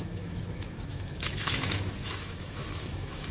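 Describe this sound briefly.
Hands crushing and squeezing loose powdered gym chalk, a soft gritty crunching and crumbling with a few sharper crunches.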